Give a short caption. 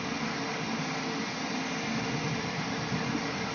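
Creality K1C 3D printer printing at high speed. Its fans make a steady rushing noise, and under it the motors whir in constantly shifting pitches as the print head darts back and forth.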